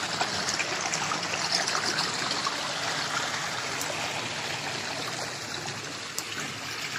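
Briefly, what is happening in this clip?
A small stream trickling and running over rocks: a steady, low rushing.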